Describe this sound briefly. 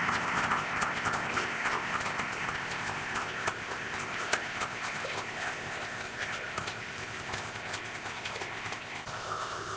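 H0-scale model freight train of hopper wagons rolling along the track, its wheels giving a faint, fast, irregular clicking and rattling.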